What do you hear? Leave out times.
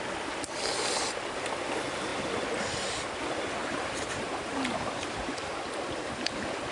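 Running water of a stream, a steady rush, with a few sharp clicks and brief hissing bursts scattered through it.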